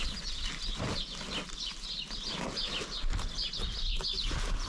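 Birds chirping repeatedly in the background, with scattered knocks and rustles as bundles are handled and loaded onto a donkey, over a low steady rumble.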